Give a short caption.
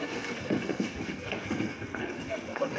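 Children talking and calling out over one another, with scattered knocks and scrapes as a canoe hull is dragged and pushed into the water.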